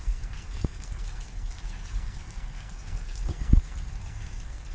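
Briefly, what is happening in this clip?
Steady rain falling during a thunderstorm, a constant hiss with a low rumble underneath. A few sharp taps of single drops landing close by stand out.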